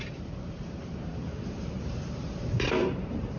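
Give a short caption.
Metal ladle scraping and clanging against a large 60 cm black wok in quick clusters of strikes as fried rice is scooped out of it onto a platter.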